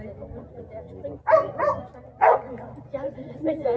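A dog barking about three times in quick succession, about a second and a half to nearly two and a half seconds in, over low background talk.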